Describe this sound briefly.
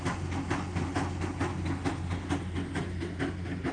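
Concrete pump running during a slab pour.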